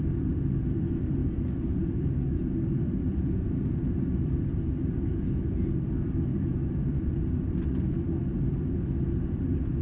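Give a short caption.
Boeing 747-8's four GEnx-2B engines at idle, heard inside the passenger cabin as a steady low rumble.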